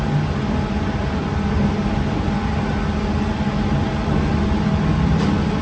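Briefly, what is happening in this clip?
Steady machinery drone and hum of bakery equipment running, with a few faint clicks.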